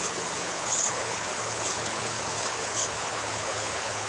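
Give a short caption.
Steady rush of flowing stream water, with scattered light clicks and ticks on top of it.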